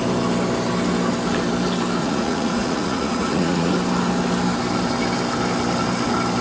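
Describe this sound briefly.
Aquarium filter pump running with a steady electric hum over a soft, even hiss.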